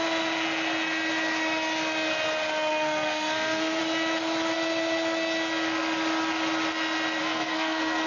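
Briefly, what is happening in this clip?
Electric router mounted upside down in a stand, running with a steady high whine while a wooden panelling strip is fed past the cutter along its fence. Its pitch sags briefly a couple of times as the bit takes wood.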